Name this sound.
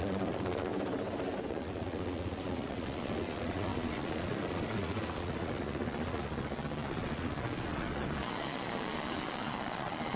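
helicopter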